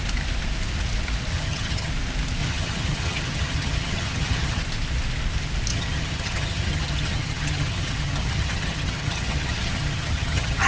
Berlin Bürknerstr., backyard window - morning resonances
deep resonance by a car, wind, dry leaves, drops, crows